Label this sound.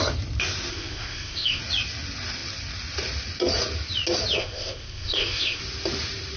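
frying pan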